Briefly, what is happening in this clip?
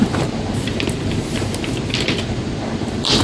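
Rummaging through a shopping bag: irregular rustling with sharp crinkles and clicks as the bag and small packaged items are handled.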